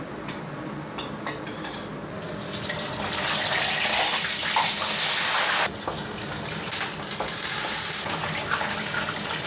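Whole fish frying in oil in a stainless steel wok, a steady loud sizzle that sets in about two and a half seconds in, after a few light clinks of a utensil against the pan.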